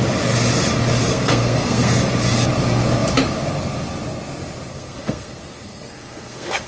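Suit trouser fabric rustling as it is spread and smoothed flat by hand on a cutting table. A steady low hum sits under it and fades about three seconds in. A few light taps and clicks follow as the handling quietens.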